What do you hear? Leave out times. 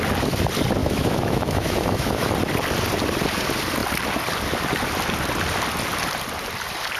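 Wind buffeting the microphone over water rushing and splashing past a small sailing boat.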